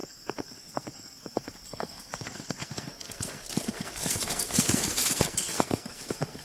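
Hoofbeats of a ridden horse on a dirt track, a run of a few knocks a second, growing louder about halfway through as the horse comes close and passes.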